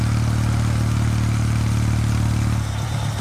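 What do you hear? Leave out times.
Kawasaki W800 Street's air-cooled parallel-twin engine running through its stock exhaust while riding along.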